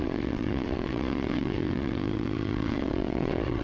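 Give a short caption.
Dirt bike engine running as the bike is ridden along a trail, its note steady with a few brief dips in revs.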